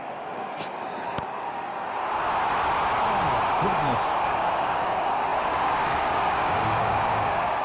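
Stadium crowd at a cricket match cheering. The roar swells about one and a half seconds in and holds loud, greeting a big hit that clears the boundary. Two short clicks come just before the swell.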